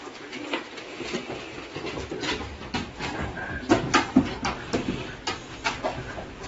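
Border collies' claws clicking and pattering on a bare wooden floor as the dogs move about, with a cluster of louder taps about halfway through.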